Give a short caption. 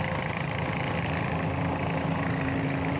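A steady low motor hum.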